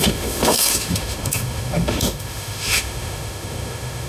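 Soft handling noises: a few brief rustles and light clicks as hands touch a smartphone in a silicone case on a tabletop and then draw away.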